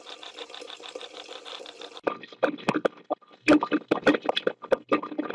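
Spirit-box phone app output, noise-filtered: a rapid, even stutter of chopped noise, then about two seconds in, louder garbled voice-like fragments cut up by sharp clicks, which the owner takes for a spirit saying "I was done for, guilty of".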